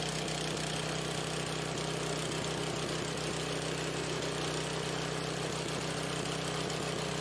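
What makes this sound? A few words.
petrol engine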